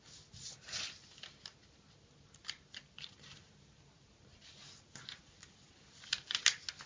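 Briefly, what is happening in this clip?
A square of origami paper being folded edge to middle and creased by hand: short, irregular bursts of paper rustling and crinkling.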